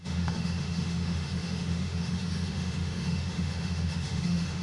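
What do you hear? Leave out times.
A steady electric motor hum, broken by two brief dropouts, with a few faint clicks.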